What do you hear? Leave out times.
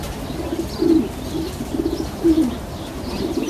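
Racing pigeons cooing.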